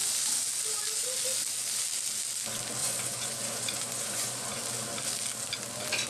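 Julienned carrots sizzling in oil in a hot pan as they are stir-fried over high heat, with a steady hiss. In the second half there are light clicks as the utensil stirs against the pan.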